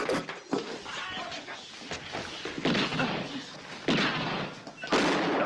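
Gunfire in a shootout between a revolver and a handgun: loud shots about two and a half, three and a half and four and a half seconds in, each ringing on after the bang.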